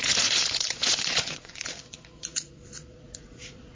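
A small toy's packaging being crinkled and torn open by hand for about two seconds. A few light clicks follow.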